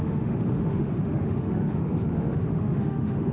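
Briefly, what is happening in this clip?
Steady cabin noise of an Airbus A350-900 airliner in flight: an even, loud rush of airflow and engine noise, strongest low down.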